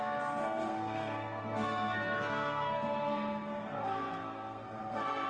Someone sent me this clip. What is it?
Soundscapes > Urban
20251024 MetroEspanya Guitar Humans Nice
Guitar, Humans, Nice